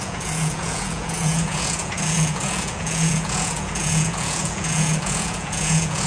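Stanko 7A420 vertical slotting machine running, its rotary table turning in feed. A low hum swells and fades in an even rhythm, a little more than once a second.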